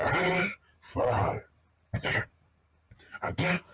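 A voice making four short vocal bursts with silent gaps between them, the last one about three seconds in.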